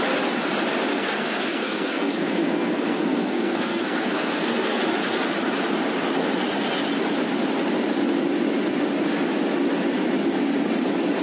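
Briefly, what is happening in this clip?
Hot rolling mill for steel bar running: a steady, loud mechanical din from the rolling stands and roller tables as a red-hot steel bar is rolled and run out along the delivery channel.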